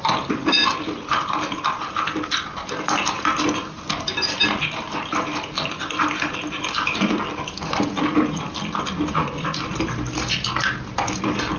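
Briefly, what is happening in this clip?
Biting and chewing wet chalk: a continuous, irregular stream of sharp crunches and crackles as the soaked chalk breaks up.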